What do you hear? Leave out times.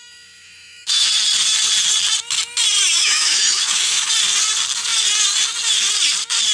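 Dremel rotary tool's high-pitched motor whine as its bit grinds into fossil shell rock.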